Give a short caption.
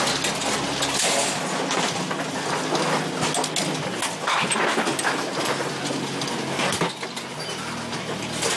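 Duckpin bowling pinsetter machinery running: a steady motor hum under a constant clatter of clicks and knocks from its mechanism, with a few louder clanks.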